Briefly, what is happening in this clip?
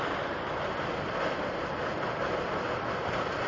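Hot mud and water eruption jetting out of the ground, a loud steady rushing noise from the spray.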